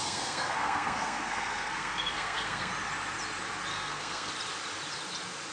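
Reed warbler calling faintly: a few brief high chirps and a quick run of rapid ticking notes, over a steady background hiss.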